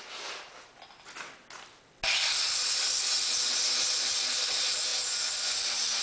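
Small electric angle grinder grinding a torch-cut steel wrench blank down to width. After about two seconds of quieter, uneven sound, the grinding starts suddenly and holds steady, then cuts off abruptly at the end.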